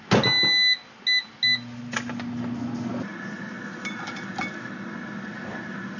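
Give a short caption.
Kitchen handling sounds: several sharp clicks and knocks over a low steady hum.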